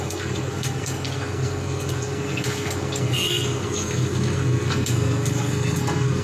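Pakora batter frying in hot oil in a pan: scattered crackles and sizzling over a steady low hum, with a brief louder hiss about three seconds in.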